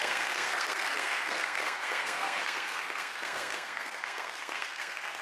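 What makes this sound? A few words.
applause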